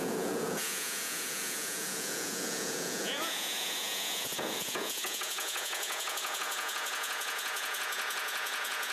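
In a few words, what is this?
pneumatic riveter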